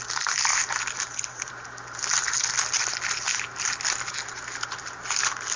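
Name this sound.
card pack wrapper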